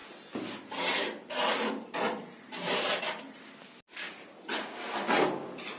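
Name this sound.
plaster scraping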